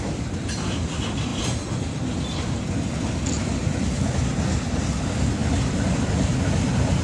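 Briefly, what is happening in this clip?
ChME3 diesel shunting locomotive and its freight hopper wagons rolling past close by: wheels clicking over the rails, and the locomotive's diesel engine rumbling low and growing steadily louder as it comes alongside.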